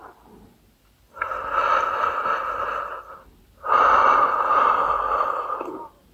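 Guided-breathing recording from a Morphée sleep-meditation box, played through its small speaker. Two slow, audible breaths of about two seconds each, the second louder, pace a cardiac-coherence exercise for the listener to follow.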